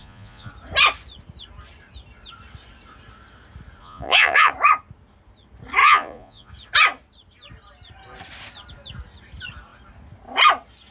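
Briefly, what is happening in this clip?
A Jack Russell–Chihuahua cross puppy barking in short bursts, about ten barks, some coming in quick pairs or threes. Young chicks peep faintly and rapidly between the barks.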